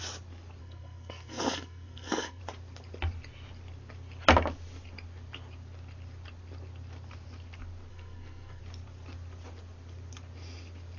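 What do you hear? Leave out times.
Close-up eating sounds: slurping of glass noodles and spicy stir-fried gopchang, with chewing and a few sharp clicks.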